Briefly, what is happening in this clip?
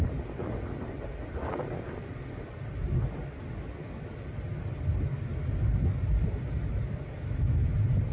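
Wind buffeting the microphone.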